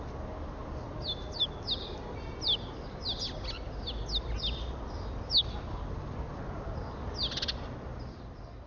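Birds chirping: a dozen or so short, quick downward chirps scattered over steady low background noise, fading out near the end.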